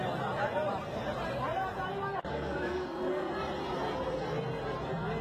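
Crowd of guests talking and calling out over one another, a busy chatter of many voices. The sound drops out for an instant about halfway through.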